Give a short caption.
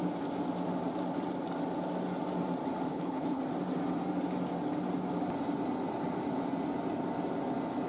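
Poha-making machinery running steadily: a motor-driven roller and gear train humming, with water running from hoses into the soaking trough.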